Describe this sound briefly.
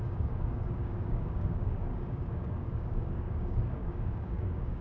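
Car driving at a steady speed: a steady low rumble of road and engine noise, with no change in speed.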